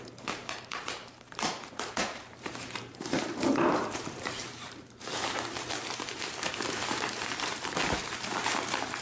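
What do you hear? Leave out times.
Uline white poly bubble mailer crinkling and crackling as it is handled and worked open.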